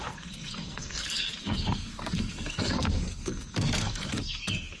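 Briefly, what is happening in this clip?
Knocks, thumps and shuffling from an angler moving about and handling gear in a plastic Hobie fishing kayak, a few loud knocks standing out.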